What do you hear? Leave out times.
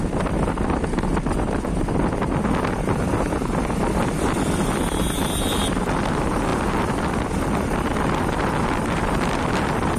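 Steady rush of wind on the microphone of a moving motorcycle, mixed with its engine and road noise.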